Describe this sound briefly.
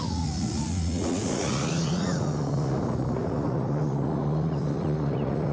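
FPV quadcopter's brushless motors and propellers: a low spin at idle after arming.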